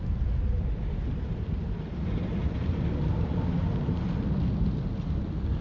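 Bicycle tyres rolling over a gravel towpath, a steady crunching rumble, with wind buffeting the microphone.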